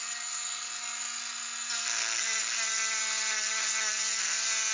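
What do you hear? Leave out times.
A 30,000 RPM electric manicure drill with a diamond bit whines steadily as it grinds saw marks and burrs off the edges of a cut silverware fork. Its pitch shifts slightly several times.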